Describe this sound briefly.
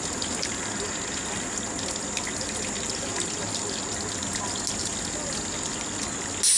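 A steady, even outdoor background rush like trickling water.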